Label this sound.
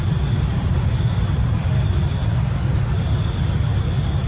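insects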